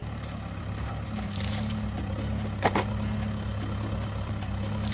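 Heavy diesel engine idling steadily, the engine sound laid over a toy excavator digging. Two hissing swells come in, one early and one near the end, and a sharp click falls about three seconds in.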